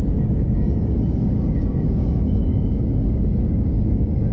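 Steady low rumble of a Shinkansen at speed, heard inside the passenger cabin.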